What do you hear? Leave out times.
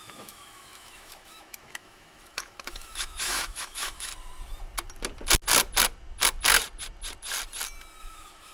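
Milwaukee cordless impact wrench hammering in about seven short bursts.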